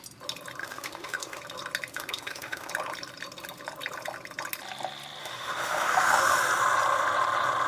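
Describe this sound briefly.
Single-serve coffee maker brewing into a ceramic mug: a few clicks as the mug is set in place and the machine is started.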